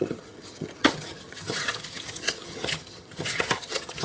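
Paper and plastic crinkling and rustling as sticker sheets and their packaging are handled, with a sharper rustle about a second in.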